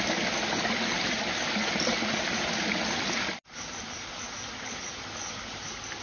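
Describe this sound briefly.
Running stream water, a steady rush, with an insect chirping in a fast run of high-pitched pulses.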